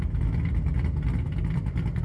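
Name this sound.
car engine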